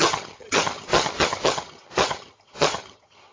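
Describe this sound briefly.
Handgun shots fired in quick, uneven succession, about a dozen sharp cracks, each trailing off in a short echo.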